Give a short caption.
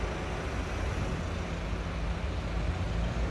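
A car driving on the road, with steady low road and engine rumble.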